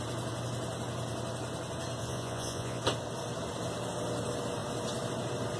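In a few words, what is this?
washing machine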